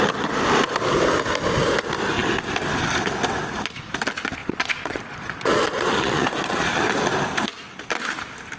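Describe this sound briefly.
Skateboard rolling on asphalt and concrete, with many sharp clacks of the board and wheels striking the pavement.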